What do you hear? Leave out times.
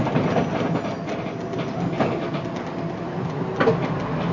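City bus interior on the move: the engine runs steadily under rattles from the body.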